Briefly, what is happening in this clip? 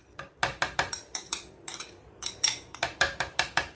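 Metal spoon scraping thick mayonnaise out of a cup into a plastic blender jar.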